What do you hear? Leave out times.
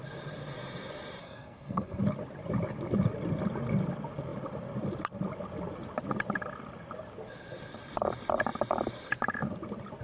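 Scuba diver breathing through a regulator underwater.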